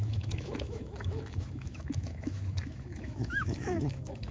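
Puppy eating rice out of a shallow basin of water, with irregular wet smacking and slurping. A short high squeal, rising and falling, comes about three and a half seconds in.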